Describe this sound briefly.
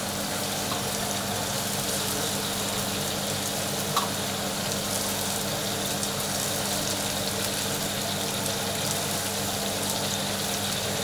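Steady drone of commercial kitchen equipment: a constant low hum with a broad hiss over it, unchanging throughout.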